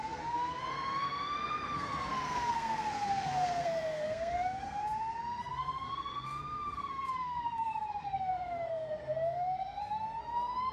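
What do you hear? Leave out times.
Ambulance siren sounding a slow wail.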